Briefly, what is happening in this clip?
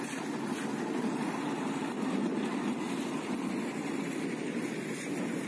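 Portable drum concrete mixer running steadily, its engine and turning drum making a constant even noise.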